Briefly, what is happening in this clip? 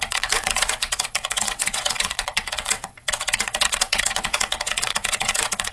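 Continuous typing on a Keychron K7 ultra-slim mechanical keyboard with Gateron low-profile blue switches: a dense, rapid stream of key clicks and keystrokes, broken by a few brief pauses.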